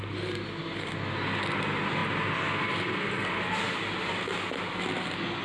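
A steady rushing noise that swells and eases off, with two short sharp crunches about four and a half seconds in as a piece of red khadi chalk is bitten.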